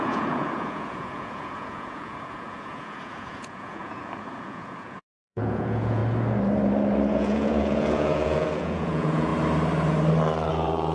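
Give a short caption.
Performance car engines and exhausts in a run of short clips, among them a Ford Focus RS, each car revving and accelerating away. The engine note climbs in pitch as the revs rise, with abrupt cuts between clips.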